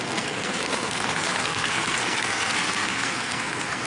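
Congregation applauding, faint, swelling a little and then fading near the end.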